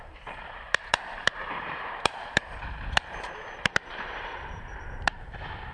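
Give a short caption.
Distant shotgun shots from other guns on a pheasant drive: about a dozen short, sharp cracks scattered at uneven intervals over a steady rushing background.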